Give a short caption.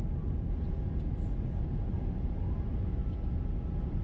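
Steady cabin noise of an Airbus A350-900 climbing after takeoff: the deep rumble of its Rolls-Royce Trent XWB turbofans and rushing air, heard from inside the cabin.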